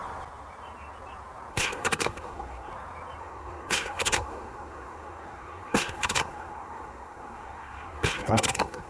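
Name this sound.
rifle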